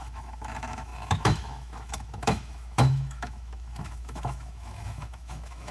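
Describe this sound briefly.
Plastic footwell trim panel of a Tesla Model S being pulled off, its push-in retaining clips snapping loose in several sharp clicks.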